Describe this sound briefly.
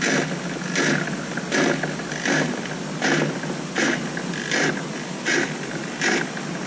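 The CrowBox's motor-driven sliding lid closing in small steps.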